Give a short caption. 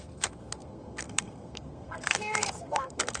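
Thin ice crackling and crunching under a child's sneakers as he stamps on it, a scattered string of sharp cracks.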